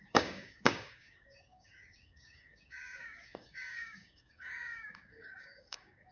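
Two sharp boot stamps on paving, about half a second apart, from cadets marching in drill, followed by crows cawing three times.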